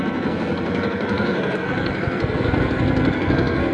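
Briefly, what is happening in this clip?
Big-block engine of a huge custom motorcycle running steadily, with only small shifts in its note.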